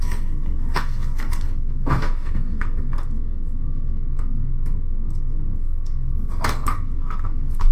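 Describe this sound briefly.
Hands tearing into and opening a sealed hockey card box: irregular sharp crackles, tearing and clicks of wrapping, cardboard and plastic card cases being handled.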